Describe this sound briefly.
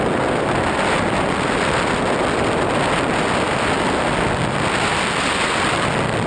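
Steady, loud rush of wind over the onboard camera microphone of an RC FPV plane in flight.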